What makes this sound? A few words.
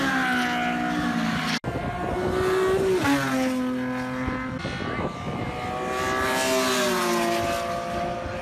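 race car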